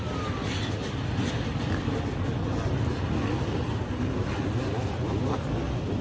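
Many dirt-bike engines running and revving together at low speed in a bunched pack, with overlapping engine notes and one engine's pitch dropping off just after the start.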